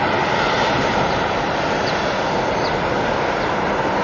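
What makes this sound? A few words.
boat engine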